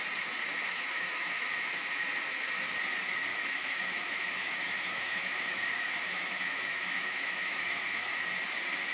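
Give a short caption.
Large horizontal band sawmill running, its blade cutting lengthwise through a squared log: a loud, steady whine and hiss without pause.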